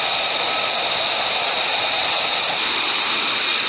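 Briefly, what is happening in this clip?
Steady rushing noise of jet aircraft in flight, with a faint high whine.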